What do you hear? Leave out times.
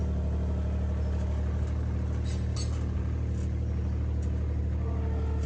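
Cormidi tracked mini skid steer's engine running steadily as the machine moves on its tracks.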